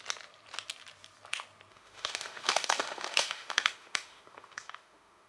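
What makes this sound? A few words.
snack packet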